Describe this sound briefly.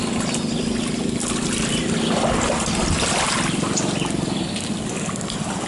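Steady low drone of distant motor fishing boats' engines over small waves lapping.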